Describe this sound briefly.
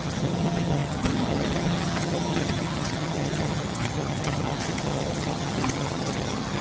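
Wind rumbling and buffeting on the camera's microphone, mixed with handling noise as the camera is carried.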